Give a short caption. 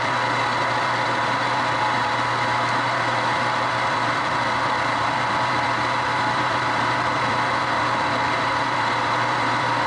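Metal lathe running steadily, a constant machine hum with a steady whine.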